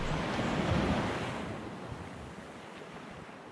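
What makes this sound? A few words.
waves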